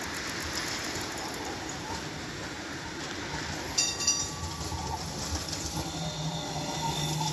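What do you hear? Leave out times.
An Alstom Citadis low-floor tram approaches and passes close by on grass track, with a low motor hum, wheel-on-rail rumble and thin high squealing tones from the wheels.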